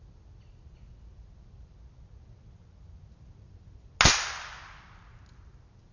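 A .22 LR bullet hitting a hanging steel free-weight plate target: one sharp, loud crack about halfway through, with a tail that dies away over about a second.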